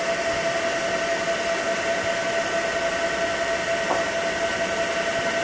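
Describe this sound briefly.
CO2 laser marking machine running as it marks ceramic through ceramic marking paper: a steady whirring machine noise with a constant high whine.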